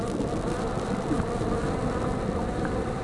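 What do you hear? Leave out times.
Loud, steady, dense buzzing of a mass of honey bees.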